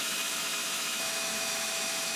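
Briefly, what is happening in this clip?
Belt grinder running steadily, with a steel workpiece being ground against the abrasive belt over the contact wheel: a constant hiss of grinding over a steady motor whine.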